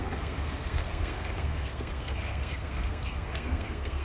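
Several inline skates rolling on a hard court surface, a steady rolling rumble with scattered sharp clicks and knocks from the wheels and skate frames.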